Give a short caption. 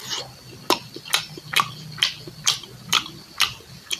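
Close-up wet chewing and lip-smacking while eating braised pork curry with rice by hand.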